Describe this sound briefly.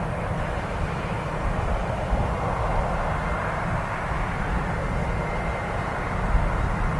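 Boeing 767-300 airliner's jet engines running at approach power as it passes low over the runway to land.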